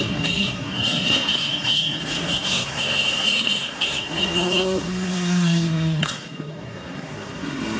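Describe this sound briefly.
Motorcycles and a car riding past in procession, engine noise swelling and fading as each goes by.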